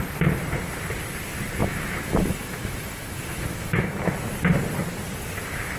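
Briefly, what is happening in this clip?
Fireworks shells bursting across the water.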